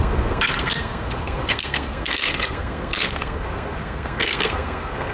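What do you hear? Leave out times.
Socket ratchet clicking in short rasping bursts, a stroke at a time, as a bolt is run down to hold an ignition coil's bracket.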